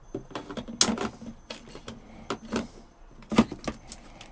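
Handling noise: irregular clicks and knocks, with sharper knocks about a second in, after three and a half seconds and near the end.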